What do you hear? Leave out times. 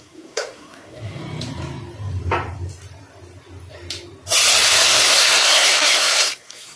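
Cumin seeds crackling faintly in hot oil in a metal pot.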